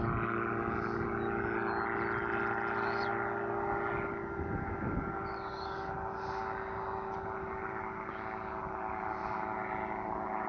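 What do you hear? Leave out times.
Paraplane (powered parachute) engine and propeller droning overhead with a steady engine pitch.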